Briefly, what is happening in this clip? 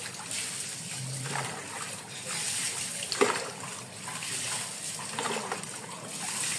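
Water poured from a plastic dipper over a dog's back, splashing and trickling onto a wet floor in several pours.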